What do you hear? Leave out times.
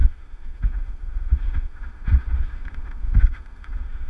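Mountain bike ridden fast over dirt singletrack, heard from a camera mounted on the bike: a steady low wind rumble on the microphone, with frequent knocks and rattles as the bike goes over bumps.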